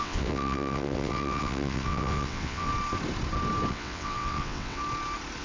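Vehicle back-up alarm beeping steadily at one pitch, about four beeps every three seconds, over a loud low rumble that eases about three and a half seconds in.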